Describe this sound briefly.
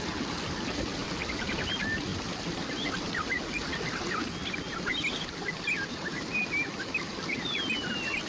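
Waterfall water running steadily.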